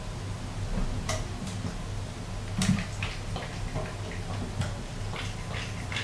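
A cat lapping water from a bathroom floor: faint, irregular wet ticks of its tongue, a few at first and coming faster near the end.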